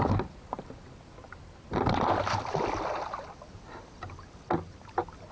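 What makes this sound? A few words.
fish splashing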